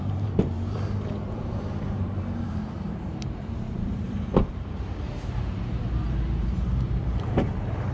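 A vehicle engine idling steadily, with a few sharp clicks from car door handles and latches as the doors of a Cadillac Escalade are opened; the loudest click comes about four and a half seconds in.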